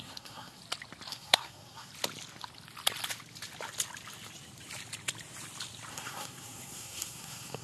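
Hands sloshing and squelching through shallow muddy water among marsh grass, with scattered sharp splashes and clicks over a low, steady background.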